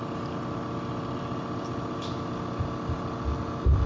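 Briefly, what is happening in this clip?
A steady hum with several fixed pitches.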